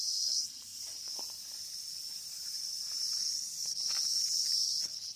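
Prairie rattlesnake rattling: a steady high buzz that swells and fades, loudest near the start and again about three and a half seconds in. A few faint ticks are heard under it.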